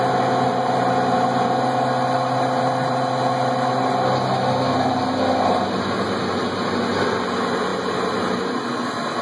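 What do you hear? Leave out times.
Fanuc-controlled CNC lathe running a cut under flood coolant: a steady machine whine with a hiss of coolant spray.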